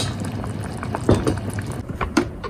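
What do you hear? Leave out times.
Vegetable soup boiling in a glass pot on a gas burner, a steady bubbling with small pops.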